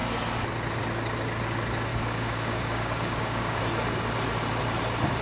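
A crane's engine running steadily with a low, even hum.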